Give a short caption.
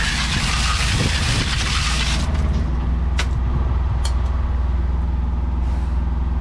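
An engine running steadily with an even low drone.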